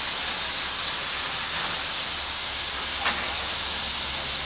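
Steady high-pitched hiss of escaping steam from the standing steam locomotive 3801, a NSWGR class 38 Pacific in steam, with one brief click about three seconds in.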